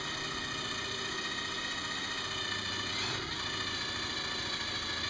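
A steady mechanical drone with a thin high whine over it, running evenly throughout.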